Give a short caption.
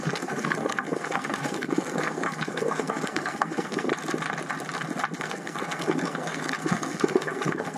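Underwater, small rocks rolling across the sea floor in the current and tide: a steady, dense crackle of many small clicks.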